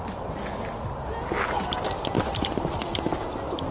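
Footsteps on an outdoor path: a quick run of sharp clicks and taps from about two seconds in, over faint steady outdoor background noise.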